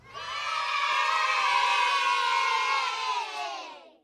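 A group of children cheering together in one long cheer that starts just after the beginning, holds loud, slides slightly down in pitch, and fades out at the end.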